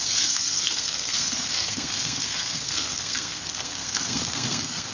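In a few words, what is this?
frying food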